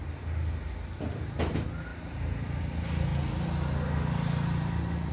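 Low, steady engine hum of road traffic, swelling for a few seconds as a vehicle passes, with a single sharp click about one and a half seconds in.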